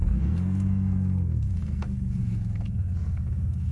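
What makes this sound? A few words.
vehicle engine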